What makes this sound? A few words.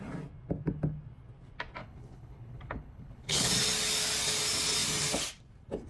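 cordless drill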